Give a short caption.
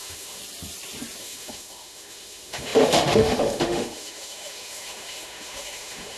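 Kitchen water sounds.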